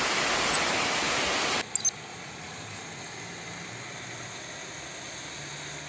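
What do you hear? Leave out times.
Loud steady rushing of floodwater.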